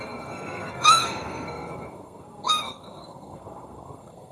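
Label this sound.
gull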